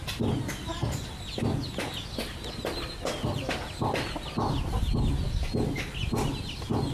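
Chickens clucking while foraging: short, abrupt clucks about twice a second, with thin high chick peeps over them.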